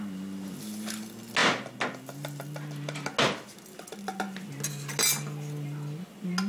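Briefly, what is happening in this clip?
Ceramic plates clinking and knocking together as they are handled and stacked, with several sharp clinks spread through. Underneath runs a low tune held in steady notes that change in steps.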